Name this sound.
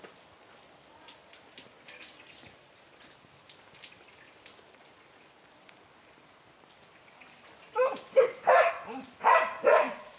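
dog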